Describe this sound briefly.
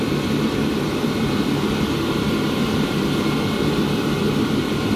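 Twin 250 hp Yamaha outboard motors on a wooden speedboat running steadily under way, an even, unbroken engine drone.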